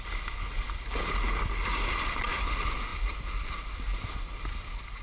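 Snowboard sliding and carving over snow with a steady rushing hiss, and wind rumbling on the microphone. A sharp knock comes about two seconds in, and the sound fades away near the end.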